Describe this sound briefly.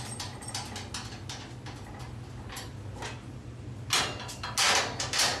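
Hand tools working the bolts of a steel roof basket: small metal clicks and taps throughout.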